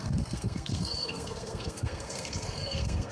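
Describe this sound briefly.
Water running out of the batch pasteuriser's jacket drain and splashing onto a concrete floor as the jacket is drained after the holding stage.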